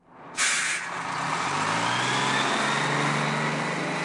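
A large vehicle's air brakes hiss briefly about half a second in, then its motor runs with a steady hum that rises a little in pitch and holds, with a faint high whine.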